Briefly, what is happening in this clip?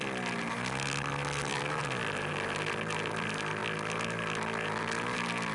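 50cc pit bike engine heard from on board the bike, revving up and falling back over and over as the rider works the throttle around the track.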